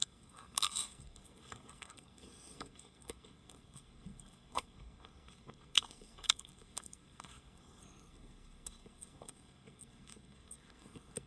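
Crunching and chewing of a wafer ice cream cone: scattered crisp bites, the loudest about half a second in and again between four and a half and six and a half seconds in.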